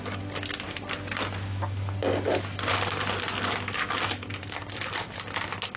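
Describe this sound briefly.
Plastic zip-top bag crinkling and rustling as it is handled and squeezed to press the air out.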